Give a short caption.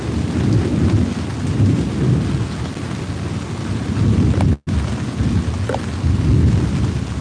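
Heavy rain pouring down steadily, with low thunder rumbling in two long swells.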